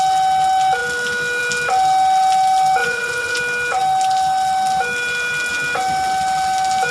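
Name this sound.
level crossing alarm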